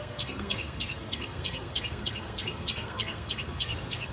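Outdoor ambience of a steady series of short, high, falling chirps from a small animal, about three a second, over a faint high hiss.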